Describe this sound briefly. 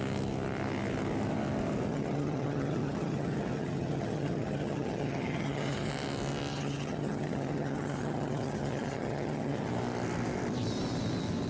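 Several Honda Grom mini bikes' single-cylinder engines running hard past on a race track, their pitch rising and falling as the riders accelerate and shift.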